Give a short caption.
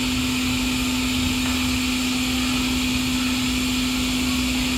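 A steady mechanical hum holding one pitch, over a low rumble.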